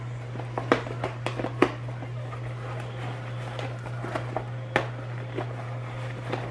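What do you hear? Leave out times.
Paper and plastic takeout packaging rustling and crinkling as it is handled.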